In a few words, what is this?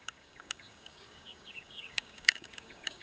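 outdoor ambience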